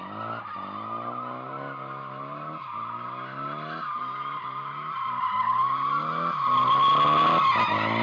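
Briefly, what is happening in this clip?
Nissan S14 drifting: the engine revs hard, its pitch swinging up and down again and again, over a steady high tyre squeal.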